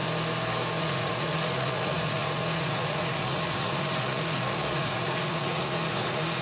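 Microwave oven running a heating cycle: a steady mains hum with the whir of its fan, from the high-voltage transformer powering the magnetron. The oven is heating again after its blown fuse was replaced.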